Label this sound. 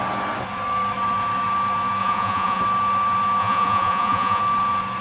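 machine hum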